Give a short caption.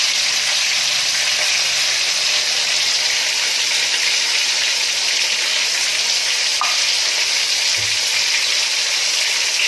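A steady high hiss throughout, with a few light clicks and knocks of a plastic rice paddle against the pot and a plate as cooked rice is scooped out and served.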